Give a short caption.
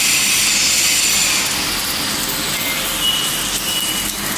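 Submerged arc welding station running on a pipe turning on welding rollers: a steady high hiss with several thin whining tones from the welding equipment.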